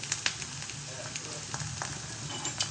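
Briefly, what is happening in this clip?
Besan missi paratha frying in ghee on a hot tawa: a steady sizzle with small crackles and a few sharp clicks.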